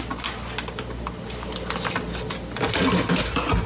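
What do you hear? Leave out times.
Metal spoon scraping and clinking against a plastic tub of miso paste and a mesh strainer: scattered light clicks and scrapes.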